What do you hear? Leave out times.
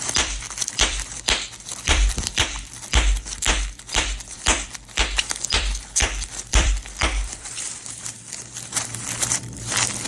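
Bubble wrap being popped between fingers.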